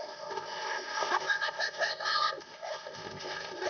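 Several people shouting while sliding and splashing through a shallow mud puddle. The shouts are loudest in the middle.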